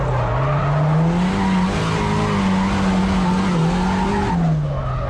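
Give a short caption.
Turbocharged SR20DET four-cylinder of a Nissan Silvia drift car, heard from inside the cabin.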